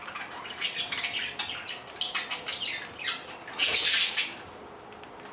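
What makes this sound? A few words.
budgie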